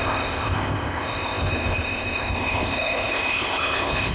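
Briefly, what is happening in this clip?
C-Class tram (Alstom Citadis) passing close by: a low rumble of wheels on the rails.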